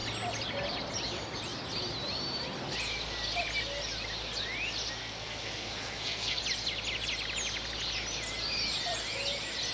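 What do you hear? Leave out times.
Many birds chirping and twittering in quick, overlapping calls.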